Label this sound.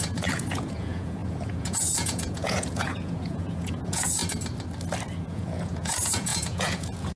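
dog fountain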